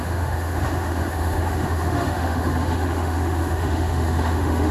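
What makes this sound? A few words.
motor grader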